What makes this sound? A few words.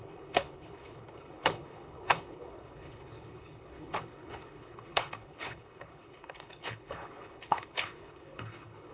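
slime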